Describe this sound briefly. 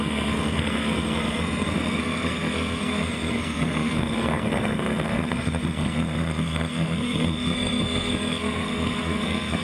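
Motor and propeller of an FPV model aircraft heard from its onboard camera: a steady whine with small rises and falls in pitch over a rushing noise.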